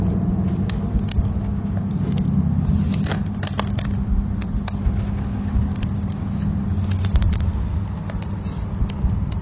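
Small wood fire of split sticks crackling, with frequent irregular pops and snaps over a steady low rumble.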